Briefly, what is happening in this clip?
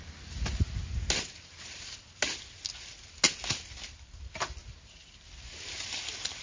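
A blade chopping sugarcane stalks: about a dozen sharp chops at irregular intervals.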